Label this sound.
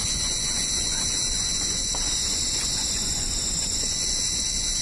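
insects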